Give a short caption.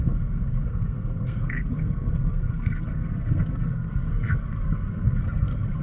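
Flowing water heard through an underwater camera.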